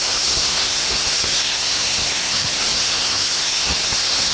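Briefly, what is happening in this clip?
Homemade Tesla coil with a conical secondary and water-bottle capacitors firing, its streamer sparks arcing from the round top load to nearby objects: a loud, steady, hissing spark discharge.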